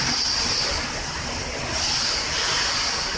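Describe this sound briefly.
Typhoon wind and heavy driven rain: a steady rushing hiss that swells and eases with the gusts.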